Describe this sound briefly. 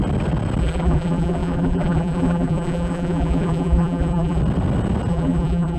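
Helicopter in flight, heard from aboard: a steady, dense low drone of engine and rotor.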